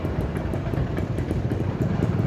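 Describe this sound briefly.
Motorcycle engine running steadily on a ride.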